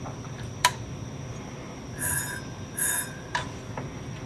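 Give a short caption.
Hand-turning of the bare platter and spindle hub of an IBM XT's 10 MB hard drive, with the cover off. A few faint clicks come first.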